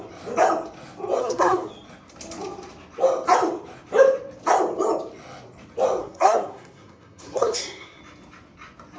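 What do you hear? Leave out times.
Dog barking over and over in quick runs of several barks, with short pauses between the runs.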